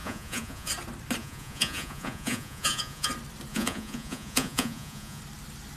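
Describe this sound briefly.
A steel spoon stirring in a stainless-steel pot of chicken biryani masala, scraping and clinking irregularly against the pot, over a steady sizzle from the cooking masala.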